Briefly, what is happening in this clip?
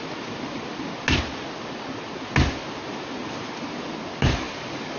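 Repeated chopping blows from a hand tool.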